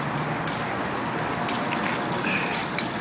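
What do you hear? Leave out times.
BMX bike riding over asphalt, with a few sharp knocks and rattles from the bike.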